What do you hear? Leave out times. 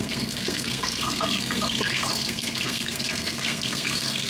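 Satsuma-age patties of fish paste and octopus deep-frying in hot oil in a wok.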